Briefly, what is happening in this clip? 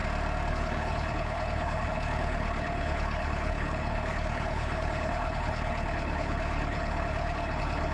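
Valtra N123 tractor's four-cylinder diesel engine running steadily as the tractor drives slowly through deep snow, with a steady whine above the engine note.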